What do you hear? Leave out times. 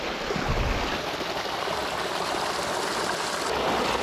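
Wind buffeting the microphone.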